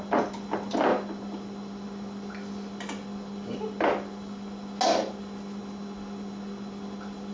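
Hands rubbing olive oil over a raw whole chicken in a baking dish: a handful of short slaps and knocks, the loudest about two-thirds of the way through, over a steady low electrical hum.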